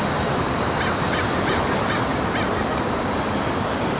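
Crows cawing repeatedly and irregularly over a steady background rush.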